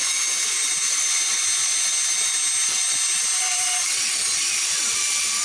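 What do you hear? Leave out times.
Vertical bandsaw running, its blade cutting through a bar of stainless Damascus steel with a steady high-pitched hiss and whine.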